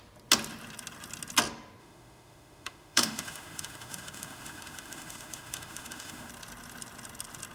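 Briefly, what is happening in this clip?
Pioneer CT-F1250 cassette deck transport: several sharp clicks and clunks from its buttons and mechanism.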